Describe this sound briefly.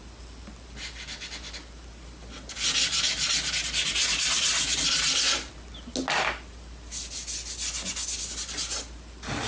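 Charcoal being rubbed and blended across drawing paper by hand, in a series of separate rubbing bursts.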